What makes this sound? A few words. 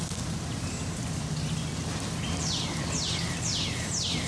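bird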